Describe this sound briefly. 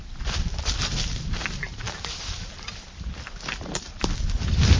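Footsteps crunching and rustling through thick dry fallen leaves on a steep slope, with many irregular crackles.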